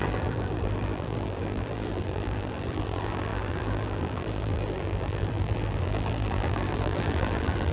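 BNSF intermodal freight train's cars, carrying highway trailers on flatcars, rolling past: a steady rumble of steel wheels on rail with occasional knocks.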